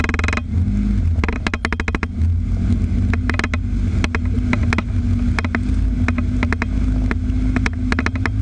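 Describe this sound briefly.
Off-road utility vehicle's engine running steadily with a deep low rumble as it drives through shallow water and over rocks. Many short knocks and rattles from the body run through it.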